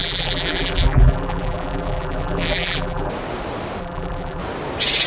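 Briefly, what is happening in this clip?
Northern goshawk calling from its kill: three bursts of rapid, harsh chattering.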